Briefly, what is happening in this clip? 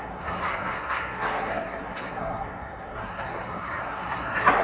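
Ice hockey play: skates scraping across the ice, with several sharp clacks of sticks on the puck.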